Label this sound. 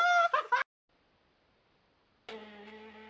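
laughter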